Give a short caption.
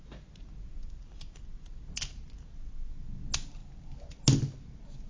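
Plastic clicks and taps from handling a phone's plastic inner frame and working it with a plastic pry tool. A few sharper clicks stand out.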